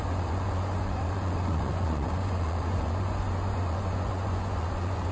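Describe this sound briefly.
Car driving, heard from inside the cabin: a steady low rumble of engine and tyre noise on the road.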